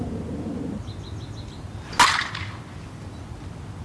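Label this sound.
softball bat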